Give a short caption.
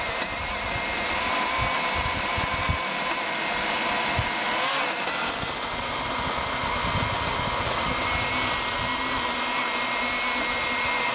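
Battery-powered electric chainsaw running continuously as it cuts through an ash log, its motor whine wavering a little in pitch under load.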